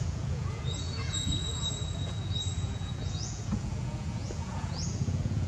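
Outdoor ambience: a steady low rumble under short, high, rising chirps that repeat every second or so. A thin high whistle is held for about two seconds near the start.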